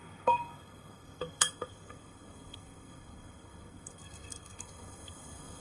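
Dark ale poured from a glass bottle into a tilted stemmed glass. A ringing glass clink comes a little under half a second in, and a few knocks of glass on glass come about one and a half seconds in. Then a quiet pour follows, with a faint fizzing crackle of the head forming.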